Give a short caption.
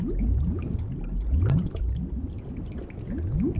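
Underwater ambience: a steady stream of low bubbling and gurgling, many small bubbles rising in pitch one after another.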